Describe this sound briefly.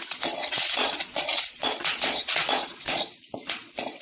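Perforated steel spoon scraping and clinking against an iron kadai while stirring curry leaves and crushed garlic frying in hot oil, with a sizzling hiss and irregular crackles underneath.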